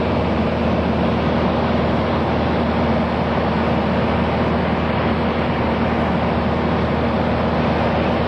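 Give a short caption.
Loud, steady drone of an aircraft's engine and airflow heard inside the cabin, holding a constant pitch and level with a low hum beneath the rushing noise.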